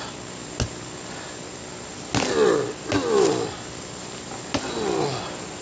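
Hatchet chopping through wood roots at the base of a stump: four sharp chops spread unevenly over a few seconds, the second the loudest.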